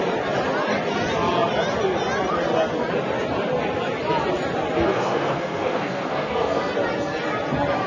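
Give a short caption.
Crowd chatter: many people talking over one another in a steady babble of voices.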